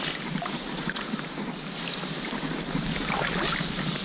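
Water lapping in shallow lake water with light wind on the microphone, and a few faint clicks and splashes from a landed pike being handled.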